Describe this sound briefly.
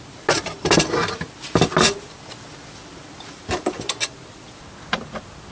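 Camping gear being handled on a wooden table: scattered sharp clicks and knocks of wood and metal, from a wooden box and a lantern's wire handle and glass globe.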